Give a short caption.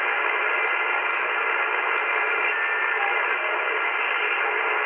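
Shortwave band noise hissing steadily from an AOR AR-8600 communications receiver in upper-sideband mode as it is tuned slowly up through about 2.8 to 3 MHz. Faint steady whistles of carriers sit in the hiss, and there are scattered faint clicks.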